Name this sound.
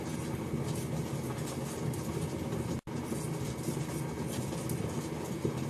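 background hum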